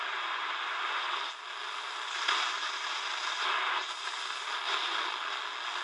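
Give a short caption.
Shortwave static hissing from the Tecsun DR-910's small speaker as it is tuned slowly upward between stations. The noise swells and dips a few times.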